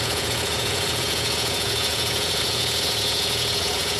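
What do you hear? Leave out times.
Antique belt-driven circular sawmill running, with the engine that drives it chugging steadily. Over it, the blade whines higher as it cuts through a log.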